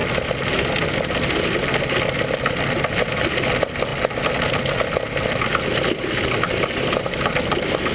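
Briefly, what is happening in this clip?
Mini Sprint race car's engine running hard at racing speed, heard loud and steady from inside the car, along with the rush of road and wind noise.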